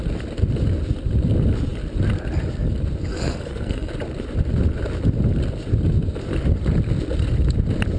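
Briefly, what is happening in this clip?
Mountain bike riding fast down a rough dirt trail: a continuous low rumble of tyres, suspension and wind buffeting the microphone, rising and falling with the terrain, with scattered clicks and knocks as the bike goes over rocks and roots.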